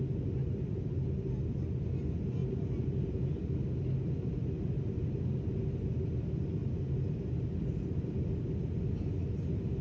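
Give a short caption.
Steady cabin noise inside an Airbus A220-300 airliner: a loud, even low rumble from its Pratt & Whitney PW1500G geared turbofan engines and the air rushing past the fuselage.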